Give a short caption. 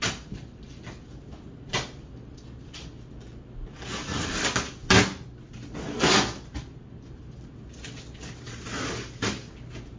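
A large cardboard shipping box being opened by hand.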